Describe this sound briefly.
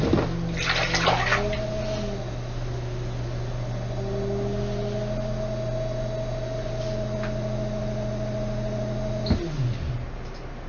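Electric potter's wheel motor humming and changing speed.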